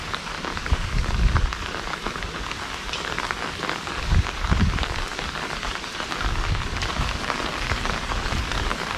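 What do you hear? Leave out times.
Pouring rain falling steadily: a continuous hiss of drops on wet ground.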